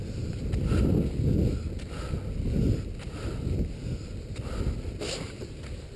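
Wind rushing over the microphone in uneven, repeated gusts, with skis gliding on a snow trail during a skijoring run.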